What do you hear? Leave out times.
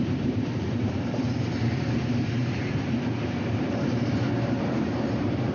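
Intercity passenger coaches rolling past as the train departs, a steady loud rumble with a low hum and scattered clicks of wheels over rail joints.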